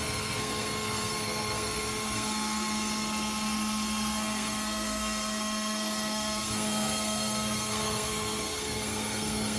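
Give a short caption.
CNC 3018 Pro engraving router cutting into acrylic.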